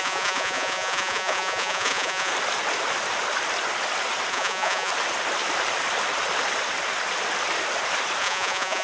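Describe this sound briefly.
River water rushing steadily over a low rock ledge and through shallow rapids, a constant hiss of white water.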